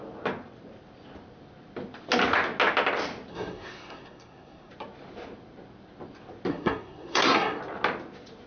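Table football (foosball) play: sharp knocks and clacks of the ball being struck by the rod figures and hitting the table walls. A quick run of knocks comes about two and a half seconds in, and the loudest single knock about seven seconds in.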